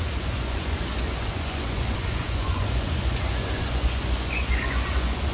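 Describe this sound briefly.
Garden ambience: a steady, high-pitched drone of insects, likely crickets, with a few faint bird chirps and a low rumble underneath.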